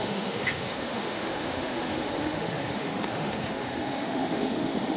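Steady outdoor background rumble and hiss of urban noise, growing slightly louder near the end, with a couple of faint clicks.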